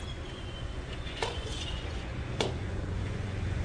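Metal ladle knocking against a large metal wok as it stirs a thin gravy: a few sharp clinks about a second apart, over a steady low rumble.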